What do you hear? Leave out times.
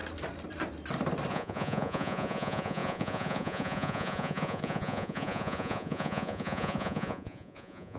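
Two metal spatulas rapidly chopping and scraping ice cream mix on the steel cold plate of a rolled ice cream machine: a fast, continuous clatter of metal taps.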